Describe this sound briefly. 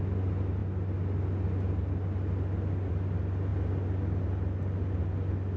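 Cabin noise of a Saab 2000 turboprop airliner in flight: its two Rolls-Royce AE 2100 turboprops and six-bladed propellers drone as a steady low hum over the rush of airflow, unchanging throughout.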